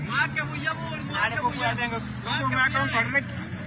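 Voices of people talking and calling out, fairly high-pitched, over a steady low hum.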